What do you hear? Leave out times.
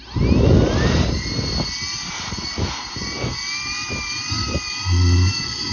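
Foppapedretti cordless stick vacuum switched on at its higher power setting.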